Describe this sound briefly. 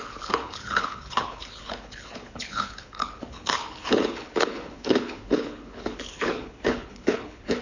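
Close-up crunching and chewing of crushed ice.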